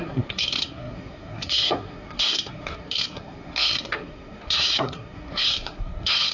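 Hand socket ratchet clicking in short bursts, roughly one every half second to a second, on its back strokes as it unscrews spark plugs with a spark plug socket.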